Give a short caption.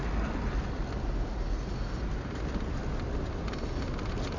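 Steady noise of a car driving through city traffic, mostly a deep, even rumble of engine and road.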